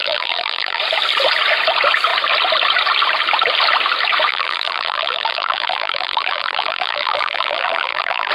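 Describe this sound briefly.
ANFURIG HFD-600 white noise machine playing its recorded brook sound through its speaker.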